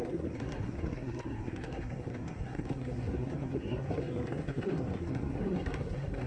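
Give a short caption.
Pickup truck driving on a dirt track, heard from its open load bed: a steady low engine hum under rough, rumbling road and wind noise.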